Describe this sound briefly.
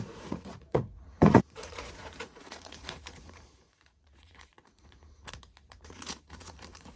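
Scale model kit being unboxed: plastic packaging and bags of parts crinkling and being torn open in bursts, with a few sharp knocks as the box and parts are handled.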